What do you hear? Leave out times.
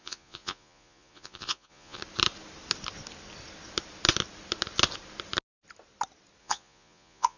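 ASMR tapping and scratching on a small children's nursery-rhyme book held close to an earphone microphone.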